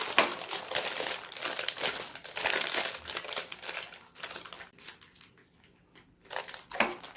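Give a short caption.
Brown paper burger wrapper crinkling and rustling as a burger is picked up and handled.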